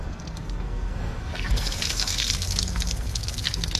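Water splashing and trickling from the spout of a cast-iron hand-lever well pump as its handle is worked, loudest from about one and a half seconds in to about three seconds, with scattered drips.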